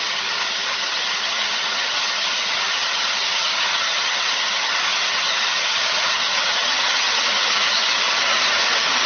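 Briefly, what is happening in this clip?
HO scale model freight trains rolling along the layout's track.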